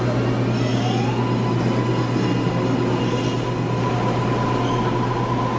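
MARTA rapid-transit train pulling out of an underground station platform, its cars rolling past with a steady noise. A whine rises in pitch about half a second in as the train accelerates, then holds at one steady pitch.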